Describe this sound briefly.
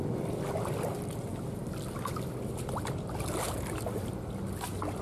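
Shallow river water splashing and sloshing as someone wades through it, with scattered short splashes.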